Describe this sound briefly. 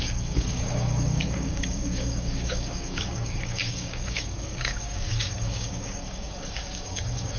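Eating rice by hand: fingers squishing and scooping rice on a plate, with chewing and lip smacks heard as many small clicks. Under it runs a continuous high-pitched cricket trill.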